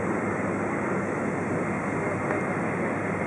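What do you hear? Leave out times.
Steady rushing cabin noise inside a Boeing 777-200 airliner rolling on the ground with its engines running, heard from a window seat over the wing.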